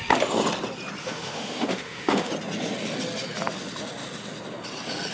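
Radio-controlled monster trucks racing on dirt, their motors and drivetrains whining, with a knock as a truck lands from a jump just after the start and another sharp knock about two seconds in.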